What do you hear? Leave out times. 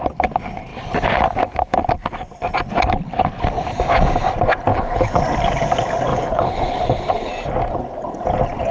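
Scuba regulator exhalations heard underwater through the camera's housing.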